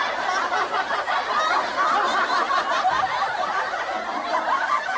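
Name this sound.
laughter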